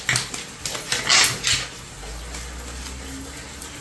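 A deck of oracle cards being shuffled and handled: a few short card slaps and a brief riffle in the first two seconds, then only a faint low hum.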